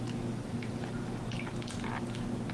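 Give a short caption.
Capuchin monkey chewing a mushy, overripe banana: faint, irregular smacking clicks of mouth and lips, with no rhythm.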